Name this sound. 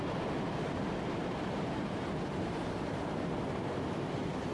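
ocean waves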